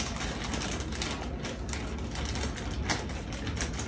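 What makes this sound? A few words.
clicks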